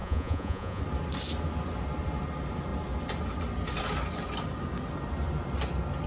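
Steady low rumble of the Sunrise Express sleeper train running, heard from inside a compartment. A few short clicks and rustles over it, the last near the end as a hand takes hold of the pleated curtain.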